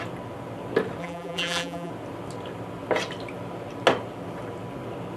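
A spoon knocking and scraping against a metal pot while marinated chicken pieces and potato wedges are turned over in their wet masala: about five separate clicks and wet squelches roughly a second apart, over a steady low hum.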